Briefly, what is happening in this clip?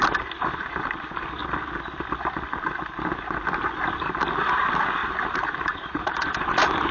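Mountain bike on a gravel and stone track.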